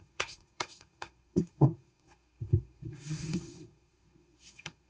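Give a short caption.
Tarot cards being handled and spread out in a fan across a cloth-covered table.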